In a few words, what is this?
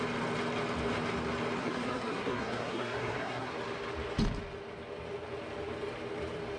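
band saw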